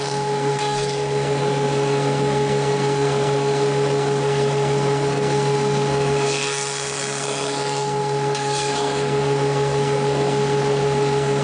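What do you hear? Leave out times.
Table saw with a dado stack running steadily.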